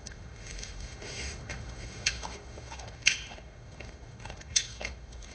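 A person chewing a mouthful of seasoned, blanched jinjeori seaweed, with a few sharp crunches about two, three and four and a half seconds in.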